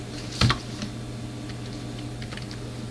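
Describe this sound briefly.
Computer keyboard keys struck a few at a time as a command line is edited: scattered separate clicks.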